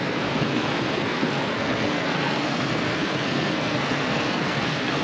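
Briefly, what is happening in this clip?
Small waterfall, a loud, steady rush of falling water.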